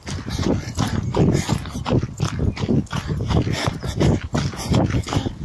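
A runner's footfalls and breathing in a steady rhythm of about three strides a second, picked up by a phone held in the running hand.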